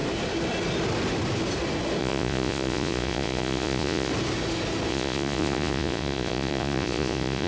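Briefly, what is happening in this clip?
Cars of a manifest freight train (tank cars and covered hoppers) rolling past steadily, steel wheels running on the rails with a steady hum.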